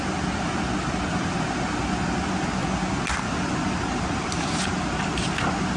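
Plastic Blu-ray case snapping open with one sharp click, followed by a few lighter clicks as the paper inserts inside are handled, over a steady low hum of room noise.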